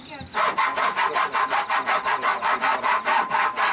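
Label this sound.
hacksaw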